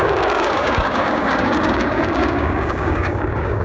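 Jet engine roar from two fighter jets flying over, a loud, steady rush. A single thump sounds about a second in.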